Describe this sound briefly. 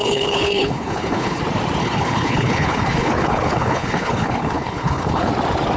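Street traffic heard from a moving two-wheeler: a steady run of engine, tyre and wind noise, with vehicle horns honking.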